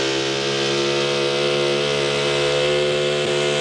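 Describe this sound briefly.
Ford pro stock 4x4 pulling truck's engine under full throttle during a sled pull.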